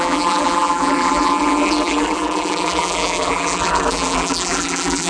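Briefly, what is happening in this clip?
An engine running at a steady speed.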